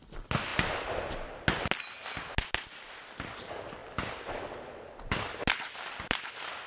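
About a dozen gunshots from a semi-automatic long gun, fired in quick irregular pairs and short strings during a 3-gun stage run.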